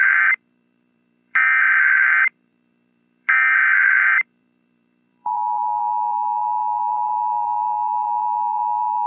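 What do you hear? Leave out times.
Emergency Alert System activation.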